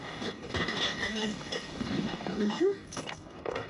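Cardboard cases of drinks being shifted and loaded into a car's boot, the containers inside clinking and rattling, with a sharp knock near the end as a case is set down.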